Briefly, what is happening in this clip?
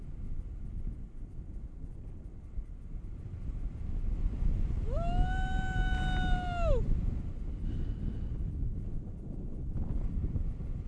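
Wind rushing over an action camera's microphone in paragliding flight, a steady low rumble throughout.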